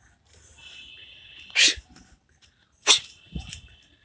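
An Indian street dog sneezing: two short, sharp sneezes about a second and a half apart, the second followed by a smaller snort.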